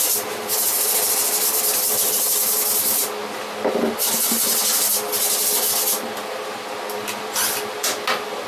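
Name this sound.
cordless drill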